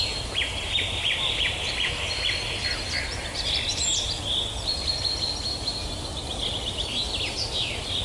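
Songbirds singing: bright chirps and rapid trills overlapping, over a steady low rumble.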